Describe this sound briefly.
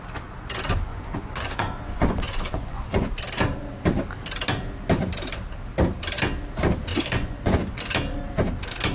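Ratchet head of a click-type torque wrench clicking in short runs as it is swung back and forth on short strokes, tightening a rear brake caliper guide bolt.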